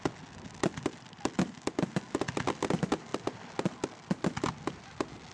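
Aerial firework shells going off: an irregular run of sharp bangs and pops, several each second.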